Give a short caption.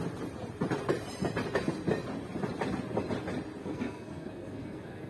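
Passenger train's coach wheels clattering over rail joints and points, with many irregular sharp clacks over a steady rolling rumble. Heard from the open doorway of an ICF coach.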